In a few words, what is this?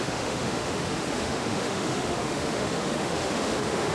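noise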